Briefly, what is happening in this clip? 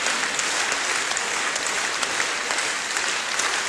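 Concert-hall audience applauding, breaking out as the trio's last chord dies away.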